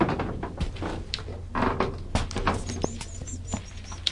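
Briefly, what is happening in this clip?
Small kittens scrabbling and scratching on a metal tray and cardboard, giving irregular clicks, taps and rustles.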